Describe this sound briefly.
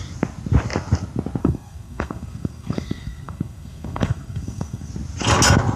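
Footsteps crunching on gravel and rubble.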